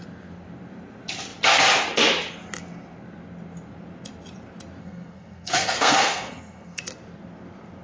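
A metal spoon scraping across cooling molten bismuth in a stainless steel pot: two sharp scrapes about four seconds apart, each trailing off over about a second, with a few faint clicks between them.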